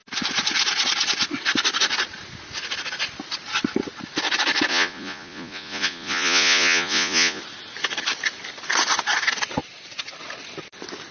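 Quick back-and-forth rubbing strokes on bare wood as a freshly carved wooden plate is smoothed by hand, in several runs with short pauses between them.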